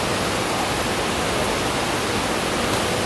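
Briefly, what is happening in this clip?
A steady, even rushing noise that does not change.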